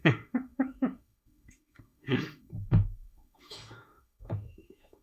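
Knocks and thumps of desk-side handling: a quick run of four knocks, then a few single thumps and some rustling.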